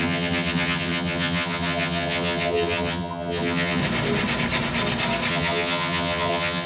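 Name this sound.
paintbrush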